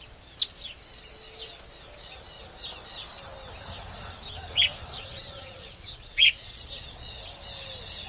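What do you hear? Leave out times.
Wild songbirds calling.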